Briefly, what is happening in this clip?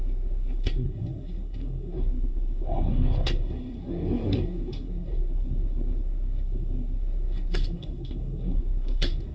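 Motor cruiser's inboard engine running at low speed, a steady low rumble heard from the helm.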